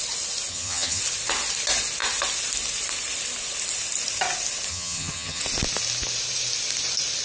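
Minced garlic frying in oil in a wok, a steady high sizzle, with scattered sharp clicks and knocks of a utensil stirring against the wok; the loudest knock comes about two-thirds of the way through. The garlic is at the start of frying, not yet browned.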